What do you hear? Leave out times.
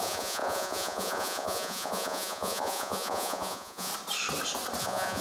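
Paintbrush swishing and scratching on a plaster wall in quick back-and-forth strokes, brushing on a first coat of matt emulsion.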